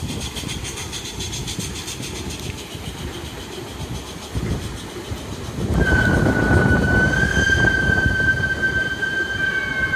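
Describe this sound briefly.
1925 Krauss 381 mm gauge 'Liliput' steam locomotive and its passenger carriages passing close: rhythmic chuffing and the rumble of wheels on the rails.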